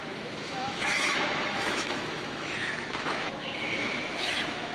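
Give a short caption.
Hockey skate blades carving on rink ice.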